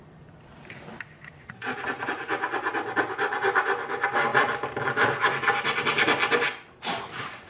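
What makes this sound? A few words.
hole saw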